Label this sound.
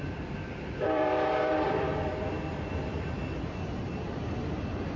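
train horn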